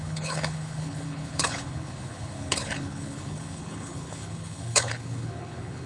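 Metal spatula scraping and clanking against a steel wok as strips of cucuzza squash (bottle gourd) and pork are stir-fried, about five sharp scrapes over a steady low hum.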